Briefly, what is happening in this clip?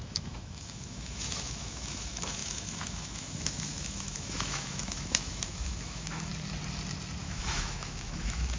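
Charcoal fire under barg kebab (thin-sliced beef in a wire grill basket) crackling and sizzling, with many scattered sharp pops.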